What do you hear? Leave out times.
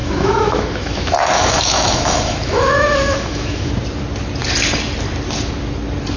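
A black-and-white long-haired domestic cat giving a string of short, arching chirps and meows while it plays with a feather wand toy.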